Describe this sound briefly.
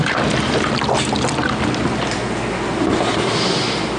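Kitchen food-preparation sounds: wet splashing and pouring mixed with scattered sharp knocks.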